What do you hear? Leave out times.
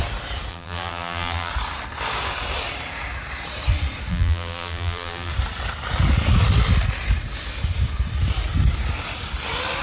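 Small RC snowmobile's brushless electric motor (3380kv, 2S LiPo) whirring as its track churns through snow, swelling and fading several times as it speeds up and slows.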